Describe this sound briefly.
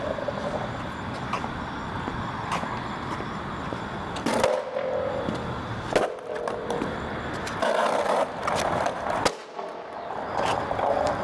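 Skateboard wheels rolling on concrete and asphalt, broken again and again by sharp wooden clacks of the board popping, hitting and landing.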